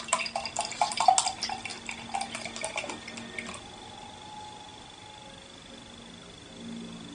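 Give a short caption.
Canned beer poured into a tulip glass: liquid splashing and foaming in the glass.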